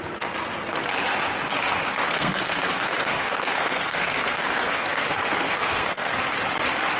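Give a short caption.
Steady noisy din of an ice hockey rink, like scattered applause and chatter.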